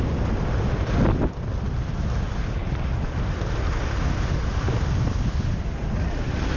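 Wind rushing over the microphone of a skier moving downhill, mixed with the hiss of skis sliding on packed snow. A brief louder swoosh about a second in.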